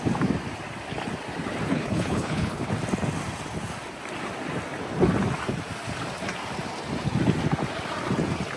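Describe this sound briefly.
Wind buffeting the microphone over water sloshing and paddle splashes from a sit-on-top kayak being paddled close to a rock face, with small waves washing against the rock. The noise comes and goes irregularly, with no steady tone.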